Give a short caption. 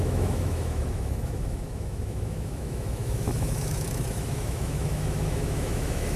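Volkswagen Beetle's air-cooled flat-four engine running while driving in traffic, heard from inside the cabin with road noise; its pitch rises and falls as the car speeds up and slows.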